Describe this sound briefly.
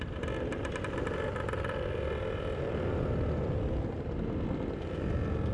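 Motor scooter engine running, its pitch rising and falling.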